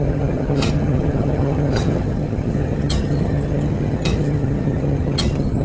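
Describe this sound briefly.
Motorcycle riding at road speed: steady wind and engine noise.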